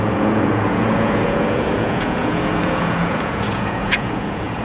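Steady low background hum and hiss with faint shifting low tones, and a short click about four seconds in.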